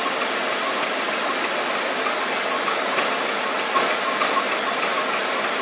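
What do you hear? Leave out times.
Steam locomotive hissing steadily as steam escapes low at its front end, with a few light knocks.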